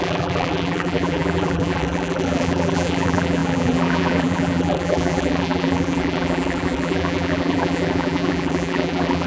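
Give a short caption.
Passenger train running on the rails, heard from on board.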